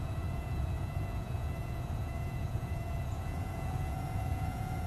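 Electric corner jacks of a 2013 Lance 865 truck camper running together to raise the camper: a steady motor whine with a clear high tone, creeping slightly up in pitch near the end.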